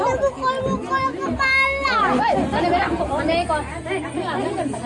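Women and children talking over one another, with a high-pitched child's voice near the start and a high voice sliding steeply down in pitch about two seconds in.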